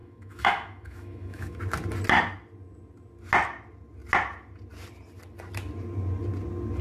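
Kitchen knife cutting an apple into slices on a wooden chopping board, the blade knocking sharply on the board five times at uneven intervals.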